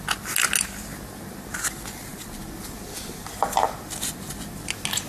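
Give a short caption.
Small plastic pieces handled: clicks and taps as a plastic Kinder Surprise capsule is opened and its little plastic toy taken out and set down on a wooden table.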